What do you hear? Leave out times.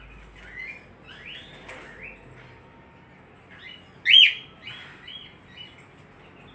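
Pet parakeet chirping.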